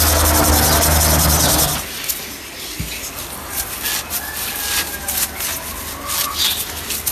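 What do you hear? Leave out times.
Paintbrush bristles scrubbing a rusty steel punch part in a tub of soapy cleaning liquid, a dense rasping rub with a rumble from the tub.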